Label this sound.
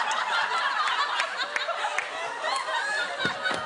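laughter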